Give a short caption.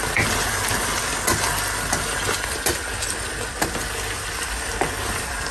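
Tomato sauce with potatoes simmering in a karahi: a low steady bubbling hiss with scattered sharp pops and knocks.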